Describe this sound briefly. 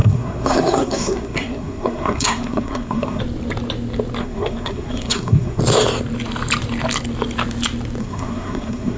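Close-up mouth sounds of someone eating a sauce-coated boiled egg from a seafood boil: soft chewing and biting with wet smacks and scattered sharp clicks.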